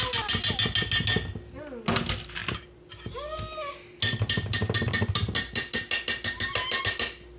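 Rapid metallic rattling against a stainless steel mixing bowl, about ten clicks a second, in two bursts of a few seconds each with a short pause between. Children's voices are heard briefly in the pause.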